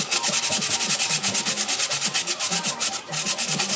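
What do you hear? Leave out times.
220-grit contour sanding sponge rubbed by hand along the edges of a raw wooden board in quick back-and-forth strokes, a dry scratchy rasp.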